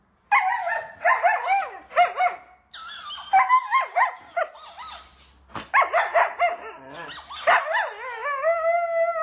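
A husky howling and yowling in a run of wavering calls that rise and fall in pitch, with short breaks between them. The last call is long and drawn out.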